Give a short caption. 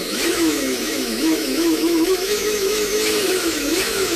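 An engine sound module on a Kyosho Inferno GT3 brushless RC car plays simulated engine revs through its speaker.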